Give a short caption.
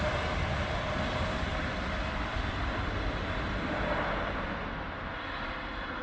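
Boeing 777-200LR's twin jet engines during a landing.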